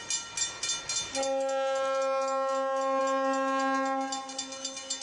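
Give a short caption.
Wilmington & Western No. 58's steam whistle sounding the grade-crossing signal, long, long, short, long, each blast one steady note. A crossing bell rings rapidly between and around the blasts.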